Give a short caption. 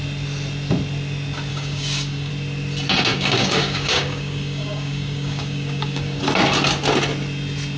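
Irregular metallic taps and rattles on a wire bird cage, in a few short clusters, over a low steady hum.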